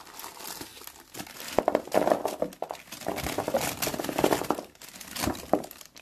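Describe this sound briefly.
Plastic candy packaging crinkling as it is handled and packed into a gift box, in irregular bursts with short pauses.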